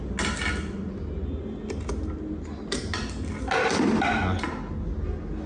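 Cables being unplugged from the jack sockets of a Mackie 1202-VLZ Pro mixer: a string of separate clicks and short cable-handling rattles, the loudest about four seconds in.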